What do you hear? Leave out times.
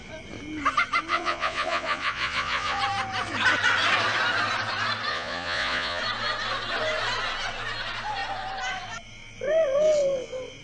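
Hard laughter in fast repeated pulses, on and off throughout.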